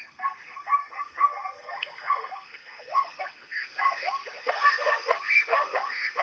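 Plains zebras calling: a quick run of short, falling, yelping barks from several animals overlapping, louder and denser from about halfway, over a faint steady high hiss.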